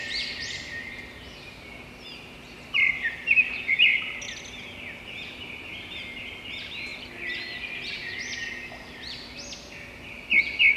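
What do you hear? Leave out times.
Small birds chirping.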